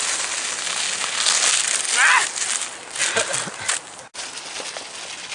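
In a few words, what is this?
ice crunching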